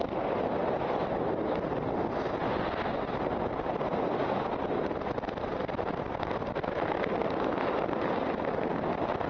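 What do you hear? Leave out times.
Steady wind rushing over a skydiver's camera microphone during descent under an open parachute canopy, an even, unbroken rush of noise with no change in level.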